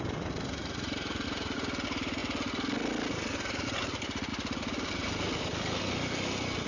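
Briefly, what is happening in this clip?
450 cc enduro dirt bike engine running while riding off-road.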